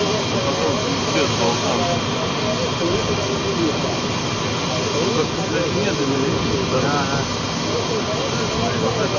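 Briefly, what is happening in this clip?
Steady, distant jet roar of a Tupolev Tu-154 tri-jet airliner descending on approach to land.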